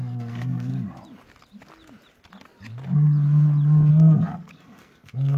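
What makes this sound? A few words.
bull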